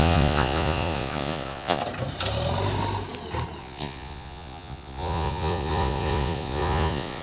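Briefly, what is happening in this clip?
JCB backhoe loader's diesel engine running under load.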